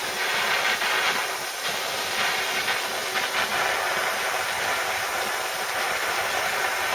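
Handheld butane blow torch burning with a steady hiss as its flame heats a lead fishing weight, getting the lead hot enough for the powder coating to melt onto it.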